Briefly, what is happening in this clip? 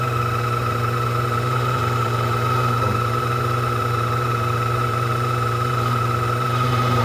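Sherline CNC chucker lathe running a turning cycle, its tool cutting the spinning part: a steady low hum with a steady high whine over it.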